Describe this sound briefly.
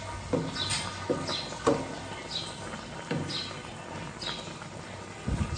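Pan lid and cooking spoon clattering, knocking and scraping in a karahi as simmering flat beans and green tomatoes are stirred.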